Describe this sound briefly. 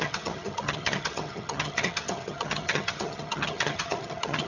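Heuer DM5L double-blow cold header running, its tooling clattering in a rapid, even rhythm over a steady hum.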